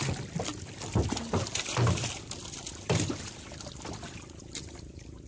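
Water splashing and lapping at the side of a small wooden outrigger boat as a fisherman works over the gunwale, with three sharp knocks about one, two and three seconds in; it quietens over the last two seconds.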